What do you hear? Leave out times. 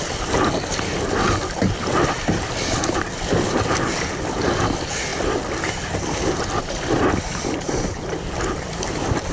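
Continuous rushing and splashing of rough river water around a kayak, with many short irregular splashes and wind buffeting the microphone.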